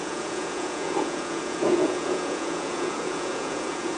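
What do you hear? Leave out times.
Steady running noise heard from inside a moving passenger vehicle, an even rumble and hiss with no break.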